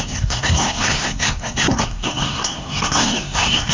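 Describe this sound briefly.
Food being scraped and grated by hand in the kitchen: a quick, uneven run of rasping strokes.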